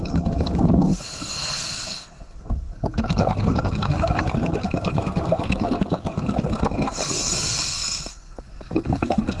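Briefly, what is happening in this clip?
A diver breathing through a regulator underwater.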